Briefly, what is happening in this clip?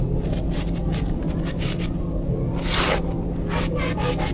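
Dry sifted sand-cement powder in a glass bowl, crunched and trickled through the fingers: faint, grainy scratching and crackling.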